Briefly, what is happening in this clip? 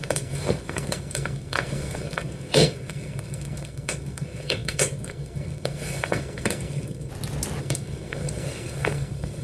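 Firewood burning in an agungi, a traditional Korean firebox, crackling with irregular sharp pops.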